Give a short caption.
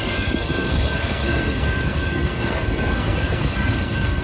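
Freight train rolling past: a steady low rumble of wheels on rail with scattered clanks and clicks as the cars pass, and a thin, high, steady wheel squeal over it.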